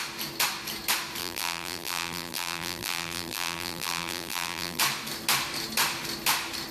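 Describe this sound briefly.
One-legged hopping robot bouncing in place.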